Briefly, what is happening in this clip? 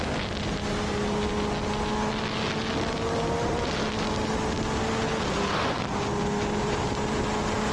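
Kawasaki Ninja ZX-10R's inline-four engine running at road speed under a heavy rush of wind on the microphone. The engine note climbs slowly.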